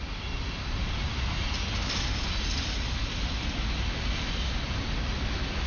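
Fire truck engine idling: a steady low rumble with an even hiss over it.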